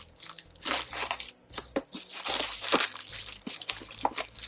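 A cardboard beauty box being opened and its paper packaging crinkled and rustled by hand, with a few short sharp clicks among the rustling.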